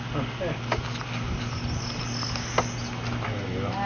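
A steady low machine hum, with faint voices in the background and a few light clicks.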